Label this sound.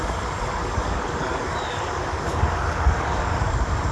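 insects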